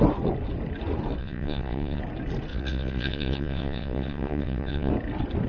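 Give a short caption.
Bicycle riding at speed: wind buffeting the microphone over the rumble of tyres on rough, cracked pavement, with a few light rattles.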